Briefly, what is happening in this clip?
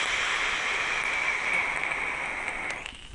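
A long draw on an e-cigarette's dripping atomizer.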